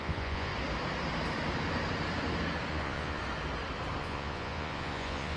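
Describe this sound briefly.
Chiltern Railways class 165 diesel multiple unit running as it draws away over the station pointwork, a steady noise with a few brief low knocks, mixed with wind on the microphone.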